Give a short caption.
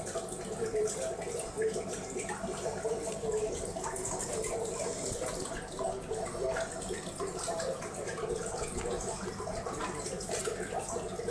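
Aquarium water running steadily, a continuous trickling and bubbling dotted with many small splashes and ticks.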